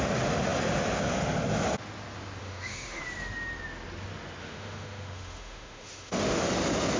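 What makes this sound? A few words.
balloon burner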